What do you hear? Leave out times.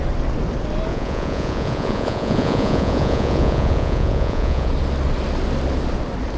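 Waves breaking and washing against a rock jetty, with wind buffeting the microphone and a small motorboat's engine running underneath as the boat crosses the rough water.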